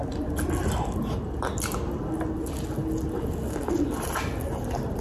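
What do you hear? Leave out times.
A person biting into and chewing sauce-covered corn on the cob close to the microphone, with a few short sharp mouth clicks.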